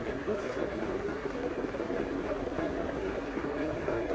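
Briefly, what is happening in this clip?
Steady, even rushing hum inside a car's cabin with the engine running.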